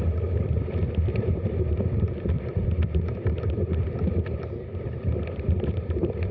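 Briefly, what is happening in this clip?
Mountain bike rolling and rattling over a rough, wet forest trail, with constant fine clicking and a steady low rumble, as picked up by an action camera riding along on the bike or rider.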